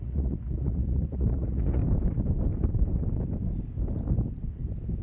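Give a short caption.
Wind buffeting the microphone.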